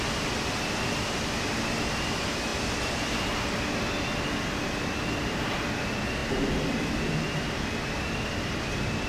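Loud steady industrial roar in a steel plant's casting bay at the ladle turret, with molten steel being handled and sparks flying. A faint high whine slowly rises and restarts about every two seconds. The sound cuts out for an instant near the end.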